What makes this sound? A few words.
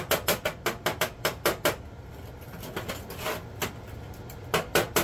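hammer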